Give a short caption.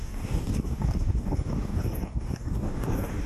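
Mountain bike descending a frozen forest trail: tyres rumbling over frosty dirt and the bike and action camera rattling with constant small knocks over the bumps, with wind noise on the microphone.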